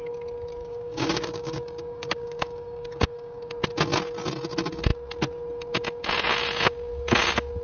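Stick (arc) welder striking and crackling in several short bursts as a rebar leg is tack-welded on, the longest burst about half a second, mostly in the second half. Sharp clicks of the electrode tapping the steel come between them, over a steady hum.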